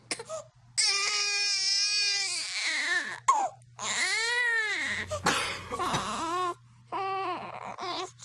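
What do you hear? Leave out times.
Newborn baby crying.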